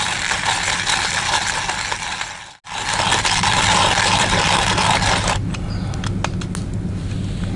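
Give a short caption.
Hand coffee grinder being cranked, its burrs crunching beans in a steady grinding rasp.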